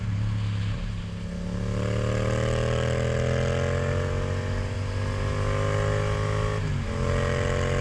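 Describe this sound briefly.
Yamaha MT-07's parallel-twin engine, fitted with an Akrapovic titanium exhaust, under way with revs climbing and falling several times as the throttle is opened and rolled off, with brief drops in the engine note between pulls. Wind rush runs underneath.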